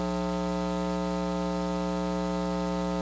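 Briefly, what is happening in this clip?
Steady, faint electrical mains hum with a stack of even overtones.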